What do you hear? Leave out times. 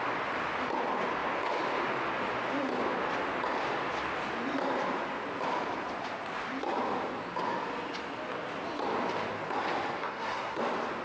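Tennis rally on a clay court.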